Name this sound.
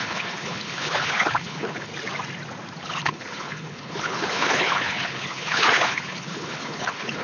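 water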